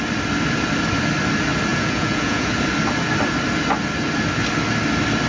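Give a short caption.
Steady hum of IMAX 70mm projection-booth machinery, with a constant faint whine over it. A few sharp clicks and clatters of film-handling hardware break in.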